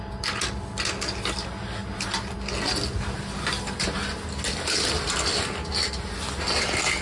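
Toy train on wooden Brio track: a small motor and gears whir steadily, with scattered clicks and knocks of wheels and wooden track pieces.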